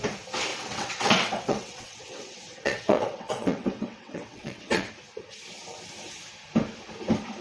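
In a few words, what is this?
dishes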